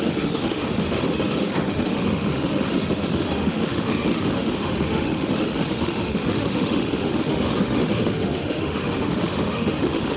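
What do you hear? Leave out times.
Ferromex freight train's boxcars rolling past close by, steel wheels running over the rails with a steady, loud rumble.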